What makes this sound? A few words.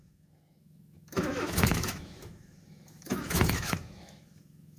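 car engine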